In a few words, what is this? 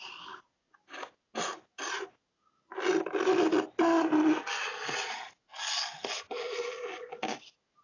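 microphone handling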